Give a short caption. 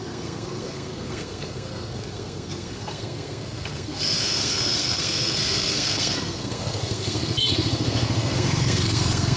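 Street traffic dominated by motorbike engines running and passing.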